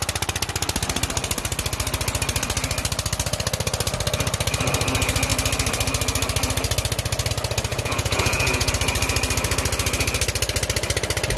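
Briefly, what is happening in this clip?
Water-well boring rig's engine running steadily with an even beat, driving the rig's rope winch.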